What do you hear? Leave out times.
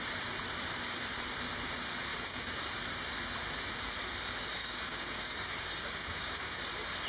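Steady outdoor background hiss, strongest high up.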